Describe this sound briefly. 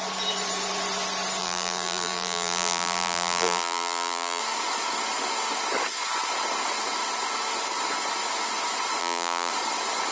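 Angle grinder running against the edge of a thick steel plate, grinding a bevel.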